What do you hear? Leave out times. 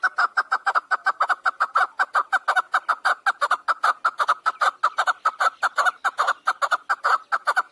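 Chukar partridge calling: two long runs of rapid, evenly repeated clucking notes that build in loudness.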